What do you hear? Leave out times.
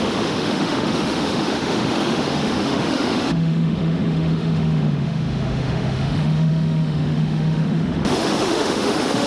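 High-performance powerboat running flat out at around 96 mph, heard from an onboard camera: a heavy rush of wind on the microphone with the engine's drone underneath. The sound changes abruptly a few times as the shots cut. In one stretch a steady low engine hum dips briefly in pitch.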